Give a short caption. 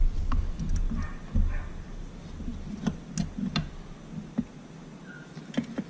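Scattered metallic clicks and light knocks from hand work on an outboard engine block during piston installation.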